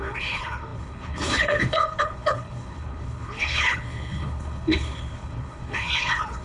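Cat meowing, a string of separate calls with a quick cluster of several about one and a half seconds in and single calls before and after.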